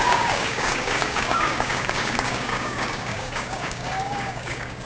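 Audience applauding, the clapping steadily dying down.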